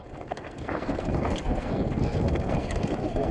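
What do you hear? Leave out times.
Mountain bike descending a dirt trail: wind rushing over the camera microphone and tyres rumbling over the ground.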